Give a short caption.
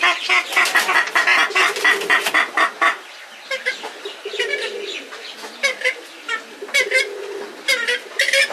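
Several purple swamphens calling as they quarrel.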